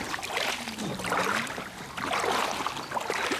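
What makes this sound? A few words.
wading splashes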